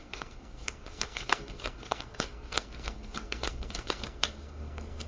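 A deck of tarot cards being handled and shuffled by hand: a quick, irregular run of sharp card clicks.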